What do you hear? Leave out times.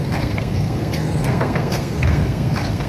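Automatic bread-panning line running: a steady low machine hum with frequent irregular metallic clicks and knocks.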